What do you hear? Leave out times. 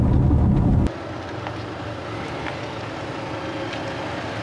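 A car driving, heard first from inside the cabin as a loud, steady low engine and road drone.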